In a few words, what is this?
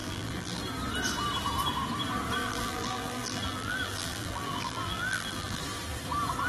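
animal call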